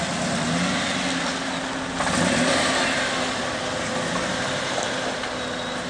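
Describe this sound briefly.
Mansory-tuned Aston Martin V8 Vantage's engine idling and revved repeatedly, its pitch rising and falling with each blip of the throttle.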